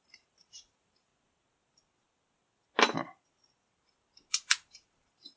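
Small brass padlock and its keys being handled: a few faint clicks, one louder clack about two and a half seconds in, then two sharp metallic clinks in quick succession about a second and a half later.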